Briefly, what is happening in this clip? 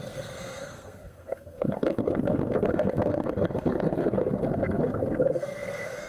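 Scuba diver's regulator breathing heard underwater: a brief hiss of inhalation through the regulator.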